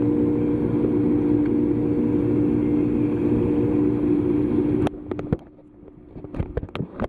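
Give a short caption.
Steady machine hum heard underwater, a low drone with one strong steady tone.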